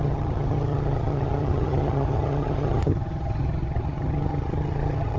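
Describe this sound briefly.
Royal Enfield Scram 411's single-cylinder engine under way, heard from the rider's position.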